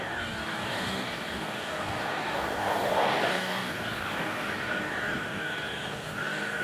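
Motor vehicle engines running steadily, swelling about two and a half seconds in and fading again.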